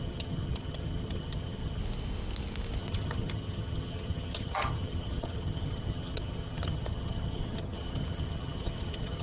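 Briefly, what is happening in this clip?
A cricket trilling steadily in a high, evenly pulsing tone, with a few faint taps and ticks.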